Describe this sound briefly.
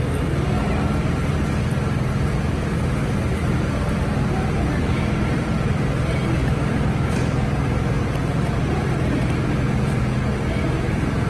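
Steady low mechanical hum.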